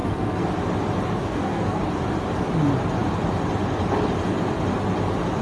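Steady hum and whir of ceiling fans and wall-mounted air conditioners.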